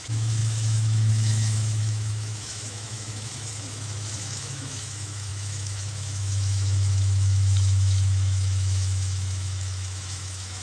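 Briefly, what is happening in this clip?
Coated chicken pieces deep-frying in a wok of hot oil: a steady crackling sizzle.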